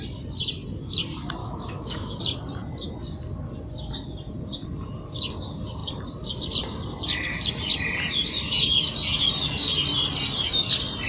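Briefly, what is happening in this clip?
Small birds chirping.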